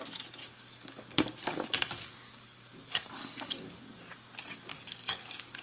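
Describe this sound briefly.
Irregular small clicks, taps and knocks of hands handling wires and a 3D-printed plastic enclosure and its lid panel.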